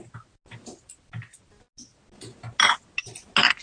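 Mostly quiet, with a few faint clinks and knocks of kitchenware being handled, the loudest two short ones near the end.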